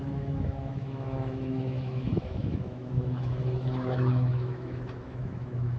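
Propeller engine of an aerobatic display plane in flight, a steady drone whose pitch shifts a few times as it manoeuvres.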